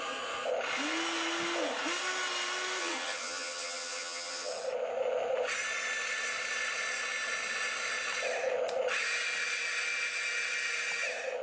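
Small electric motors of a Huina 1593 RC excavator whining in runs of one to three seconds as the arm and the grapple claw attachment are driven, the pitch changing each time one function stops and another starts.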